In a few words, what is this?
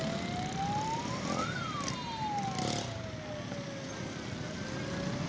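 siren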